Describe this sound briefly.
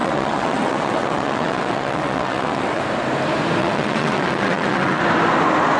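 Steady road traffic: a continuous wash of engines and tyres on the road, swelling as vehicles pass.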